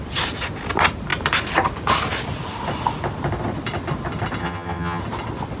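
Workbook pages being turned with a papery rustle, with a sharp tap about a second in and smaller clicks, then a pen faintly scratching as it writes on paper.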